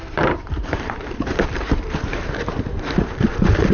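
Cardboard shipping box being opened by hand: its flaps pulled apart and the cardboard rustling and scraping in a quick, irregular run of small knocks and crinkles, as a boxed graphics card is lifted out near the end.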